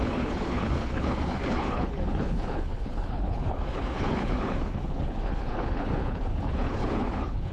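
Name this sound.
snowboard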